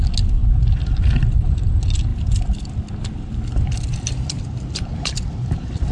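Light metallic clicks and jingles of a Whopper Plopper lure's treble hooks being handled as the lure is worked free of a bass's mouth, over a steady low rumble.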